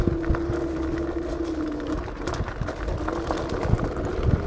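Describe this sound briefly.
Wind buffeting the microphone over the tyre rumble and rattling knocks of an E100 Eagle electric scooter ridden over a rough dirt path.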